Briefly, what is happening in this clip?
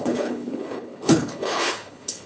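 Large steel tailoring scissors cutting through cloth on a wooden table, an irregular run of crunching snips along a curved line.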